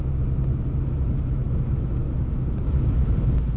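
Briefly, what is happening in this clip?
Truck cab noise while driving on a wet road.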